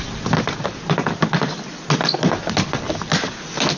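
Hockey stick blade and puck clacking on a shooting pad: a quick, irregular run of sharp clicks and taps.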